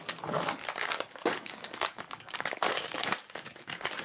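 A foil wrapper bag crinkling and crackling in irregular bursts as it is handled and pulled open by hand.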